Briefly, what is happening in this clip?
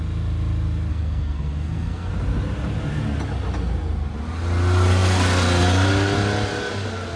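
1997 Suzuki Carry kei truck's small three-cylinder engine idling, with a few clicks.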